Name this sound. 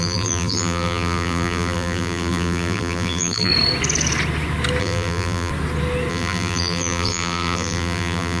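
bird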